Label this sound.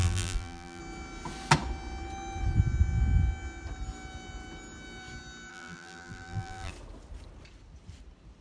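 boom loader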